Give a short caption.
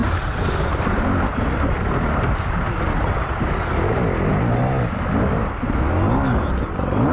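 Beta enduro motorcycle engine revving up and down in quick, repeated throttle blips as the bike climbs a steep, muddy slope.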